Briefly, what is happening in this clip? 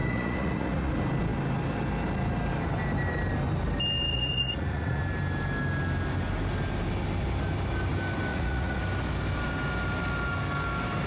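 Helicopter turbine engine and rotor running steadily, heard from inside the cabin, with a turbine whine that slowly falls in pitch.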